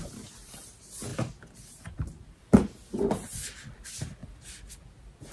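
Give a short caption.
A large cardboard advent calendar box being turned over and handled: a few soft knocks and rustles of cardboard.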